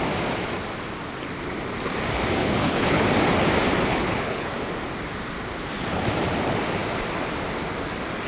Soundscapes > Nature
250815 160340 PH Strong waves at Lagoon beach binaural
Strong waves at Lagoon beach (binaural, please use headset for 3D effects). I made this binaural recording during a windy and wavy day, on a nice small beach located near a place called the Lagoon by the inhabitants of Tingloy island, in Batangas province, Philippines. Hopefully, I found a nice place sheltered from the wind, ideal to record theses strong splashy waves ! Recorded in August 2025 with a Zoom H5studio and Ohrwurm 3D binaural microphones. Fade in/out and high pass filter at 60Hz -6dB/oct applied in Audacity. (If you want to use this sound as a mono audio file, you may have to delete one channel to avoid phase issues).
splashing, ocean, seaside, binaural, tingloy, splash, coast, surfing, ambience, sea, water, shore, soundscape, beach, big, atmosphere, field-recording, Philippines, crashing, surf, waves, strong, island